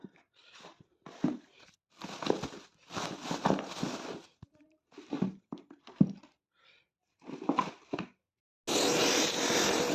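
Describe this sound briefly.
A plastic rubbish bag crinkling in short bursts as it is handled over rubble.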